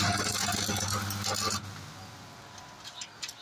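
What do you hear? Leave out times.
A mains-powered tool working the steel angle-iron frame: a steady low hum with dense crackling over it, in three bursts that start and stop abruptly.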